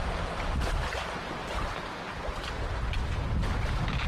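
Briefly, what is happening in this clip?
Shallow creek running over stones in a steady wash, with wind buffeting the microphone in uneven low gusts.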